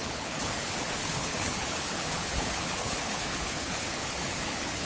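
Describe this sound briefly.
Heavy rain pouring down in a storm: a steady downpour.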